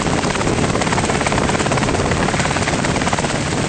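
Helicopter running, its rotor giving a rapid, steady pulsing.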